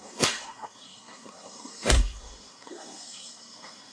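Heavy thumps close to the microphone during a staged scuffle: one right at the start, another about half a second in, and the loudest about two seconds in. Two short vocal cries come in between and after.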